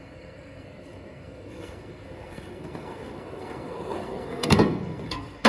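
Skateboard wheels rolling on rough asphalt, growing louder as the board approaches, then a sharp wooden clack about four and a half seconds in and a harder clack about a second later as the board pops off an obstacle and lands, and the wheels roll on.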